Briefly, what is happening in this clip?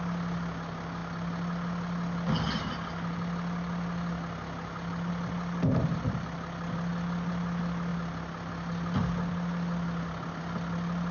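Mack LEU refuse truck's diesel engine idling steadily, with a handful of sharp clunks as green recycling bins are knocked and emptied into the GS Products recycling body's hopper.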